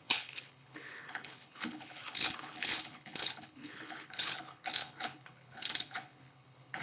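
Ratchet wrench clicking in short runs of strokes, about ten of them, as it snugs down the terminal nuts on a golf cart's starter generator.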